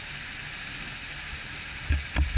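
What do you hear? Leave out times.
Go-kart engines idling in a steady hum while the karts sit queued in the pit lane.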